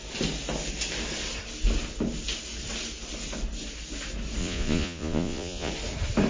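A cloth rubbing over a glass shower screen and the tiled shower wall in quick, irregular wiping strokes, with a couple of louder bumps, one about two seconds in and one near the end.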